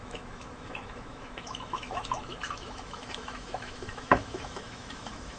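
Cola poured from a large plastic bottle into a ceramic mug, with short rising trickling sounds as the mug fills, and a single sharp click about four seconds in.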